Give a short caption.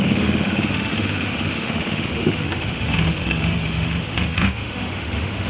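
Longtail boat's inboard engine running steadily.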